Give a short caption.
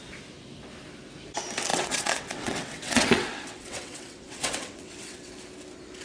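A few knocks of hands working dough in a stainless steel bowl.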